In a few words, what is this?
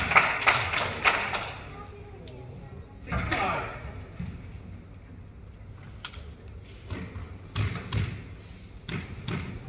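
squash ball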